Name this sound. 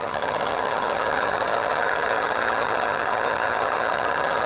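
moped engine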